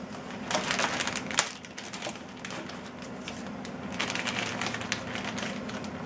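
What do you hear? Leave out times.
Plastic and paper packaging being handled and unwrapped by hand, crinkling in short patches with many small clicks and taps.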